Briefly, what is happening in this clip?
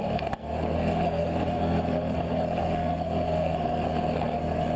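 Can-Am Outlander 650 X mr ATV's V-twin engine running at a steady, even throttle while riding a snowy trail, with a few brief dips in level along the way.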